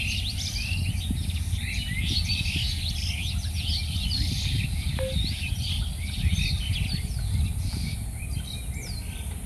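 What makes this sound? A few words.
birds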